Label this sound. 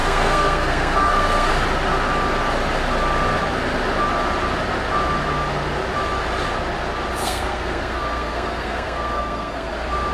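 dump truck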